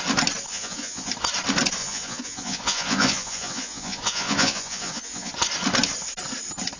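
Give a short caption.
Automatic wire crimping machine cycling.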